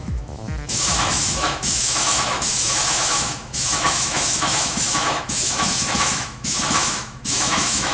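Airless paint sprayer gun spraying in short bursts of high hiss, about ten of them, as the trigger is squeezed and released over and over while paint is laid on a wall.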